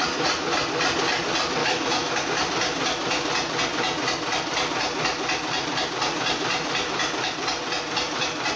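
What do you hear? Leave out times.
Naturally aspirated Cummins 5.9 inline-six diesel idling steadily on its first run after installation, a continuous train of even firing pulses.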